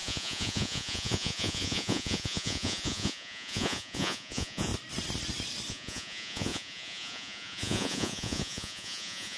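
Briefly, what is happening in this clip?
Handheld angle grinder grinding down the weld joints of a square steel-tube stool frame: a harsh grinding rasp over a high motor whine.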